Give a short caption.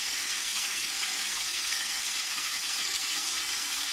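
Water running in a steady rush.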